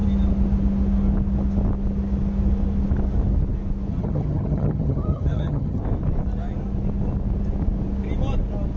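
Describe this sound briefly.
Steady rumble of a ship under way.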